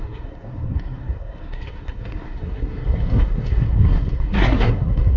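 Wind buffeting the microphone of a riding cyclist's camera, a rumbling rush that gets louder about three seconds in as the road bike picks up speed. A brief hiss of noise comes near the end.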